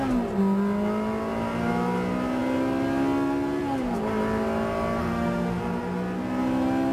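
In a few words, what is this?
car engine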